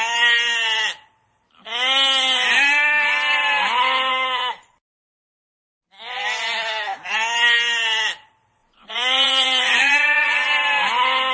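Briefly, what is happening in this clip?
Goat bleating: five bouts separated by short silences, alternating between a pair of short bleats and one long bleat whose pitch wavers up and down several times. The same pattern repeats.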